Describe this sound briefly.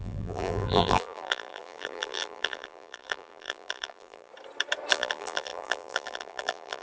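Pen and steel ruler clicking and scratching faintly and irregularly on a metal sheet while lines are marked out.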